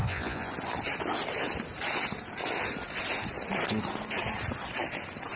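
Footsteps on grass and soil as a person walks, a series of irregular soft steps over a steady, faint, high-pitched hiss.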